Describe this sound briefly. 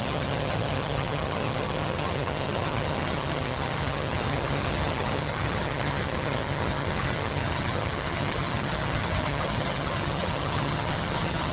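Steady rush of flowing water from a mountain stream. For the first part it sounds muffled, over a heavy low rumble.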